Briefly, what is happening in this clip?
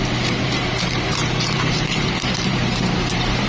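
Scattered faint crinkles and crackles of thin plastic-bag petals being handled and pressed into shape by hand, over a steady low hum.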